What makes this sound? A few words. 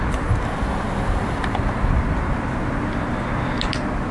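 flashlight switch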